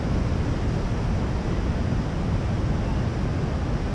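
Loud, steady rush of whitewater pouring over boulders in a rocky river cascade.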